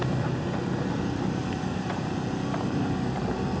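Steady outdoor street background noise: a low, even hum of distant traffic.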